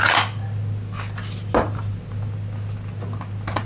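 Handgun being worked in and out of a heat-softened Kydex holster to loosen its retention. There is one sharp click just under two seconds in as the gun snaps into the holster, a few lighter plastic clicks near the end, and a low steady hum underneath.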